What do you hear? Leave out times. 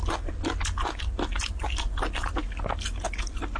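Close-miked eating of spicy noodle soup.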